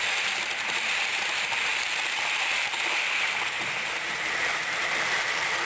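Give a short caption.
Model train running along the track: a steady rolling and motor noise from wheels on the rails.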